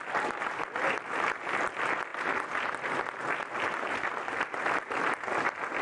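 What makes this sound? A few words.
applause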